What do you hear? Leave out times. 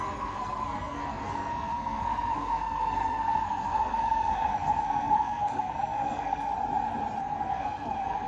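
Interior of a CSR Sifang C151A metro train running on the track: the rumble of wheels and running gear under a clear electric traction-motor whine.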